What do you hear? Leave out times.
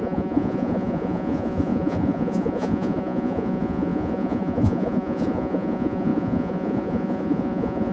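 Airliner cabin noise in cruise flight: a steady, even drone of the engines and rushing air.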